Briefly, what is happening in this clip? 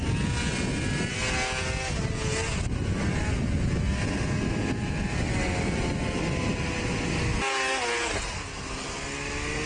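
Snowmobile engine under way, its pitch rising and falling repeatedly as the throttle is worked, over a steady rushing noise.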